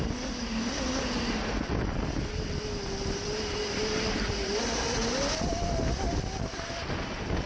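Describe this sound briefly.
Electric drift kart driven hard: the motor's whine wanders up and down with speed, tyres squeal and scrub in the slides, and wind buffets the onboard microphone.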